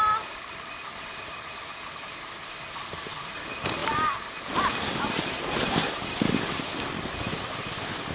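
A short high-pitched call at the start and another about four seconds in, like distant children calling out. From about halfway, irregular crunching and scraping in snow as the rider moves through it.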